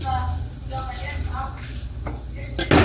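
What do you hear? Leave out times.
Metal tongs and a wire-mesh strainer clinking and scraping against a metal pot while fried okra is lifted out of hot oil, with a light sizzle from the oil.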